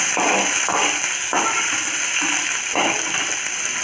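Chopped onions sizzling in hot oil in a steel kadai while being stirred with a spatula, which knocks sharply against the pan four times over a steady frying hiss.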